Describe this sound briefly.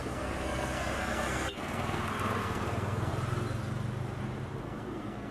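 Steady road traffic noise from passing vehicles.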